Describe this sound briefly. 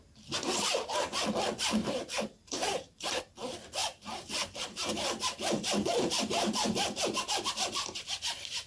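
A spoon rubbing and scraping flour through a mesh sieve into a stainless steel bowl, in rapid repeated strokes that grow faster and more even.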